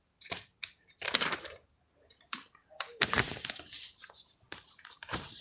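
Rustling and scattered soft clicks of handling and movement, sparse at first and busier from about two and a half seconds in.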